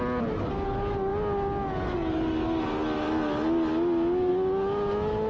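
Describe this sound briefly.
600cc micro sprint's motorcycle engine at racing speed on a dirt oval.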